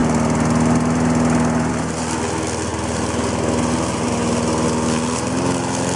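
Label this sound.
lawn mower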